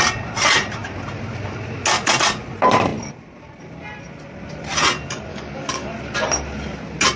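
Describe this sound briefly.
Small hammer tapping the steel hub plates of a clutch disc into place.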